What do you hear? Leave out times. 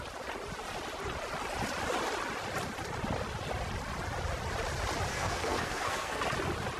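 Small sea waves washing over shoreline rocks.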